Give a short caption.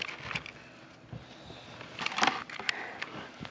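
Handling noise: irregular clicks, taps and rustles as a toy car is set down and moved about on a carpet.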